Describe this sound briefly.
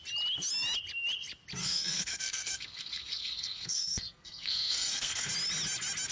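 Loud, dense mix of many small birds calling: overlapping chirps, trills and rapid twittering, with short whistled notes repeated in runs. It is a bird-lure recording of agitated small birds, played to draw wild small birds in.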